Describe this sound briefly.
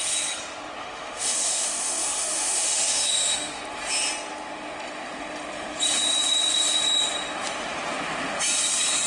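Express passenger train hauled by a WAP-4 electric locomotive running along the track.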